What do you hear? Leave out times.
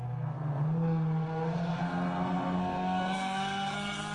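Dacia Logan rally car's engine revving hard at full throttle, its pitch climbing and dropping again and again with gear changes and lifts off the throttle.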